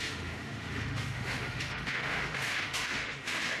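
A large sheet of flip-chart paper rustling and crackling as it is lifted and turned over the pad, with louder crinkles in the second half.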